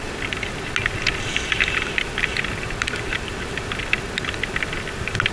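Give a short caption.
Light, irregular pattering of raindrops on an action camera's waterproof housing.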